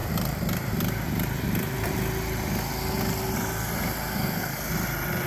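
Two riding-mower engines running hard together, a modified lawn-tractor-style mower and a John Deere zero-turn mower racing side by side, with a steady whine joining the engine drone about two seconds in.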